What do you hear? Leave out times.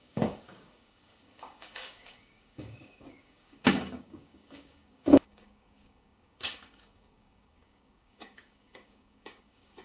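Plastic cleaning tools being handled: about five sharp knocks and clacks at uneven intervals with lighter taps between.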